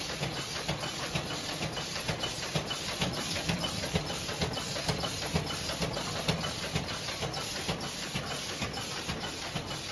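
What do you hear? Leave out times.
Automatic child-resistant cap assembly and wadding-pressing machine running: a rapid, regular clicking of its mechanism over a continuous hiss.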